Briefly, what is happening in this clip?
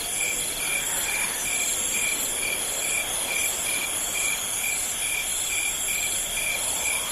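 A chorus of crickets and other night insects.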